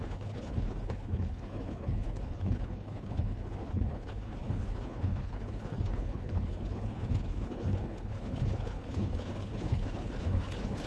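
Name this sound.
rain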